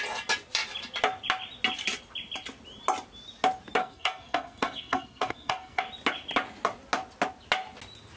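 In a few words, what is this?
ladle and bowl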